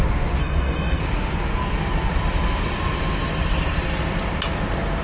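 Low, steady background rumble, with one sharp click about four and a half seconds in and a fainter one just before the end, from wires and a screwdriver being worked at a control-panel terminal block.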